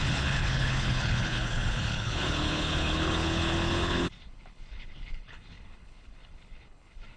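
Honda GB250 single-cylinder four-stroke motorcycle engine running as the bike slows, its pitch falling, with a step up in pitch about two seconds in. The engine sound cuts off abruptly about four seconds in, leaving only faint clicks and rustles.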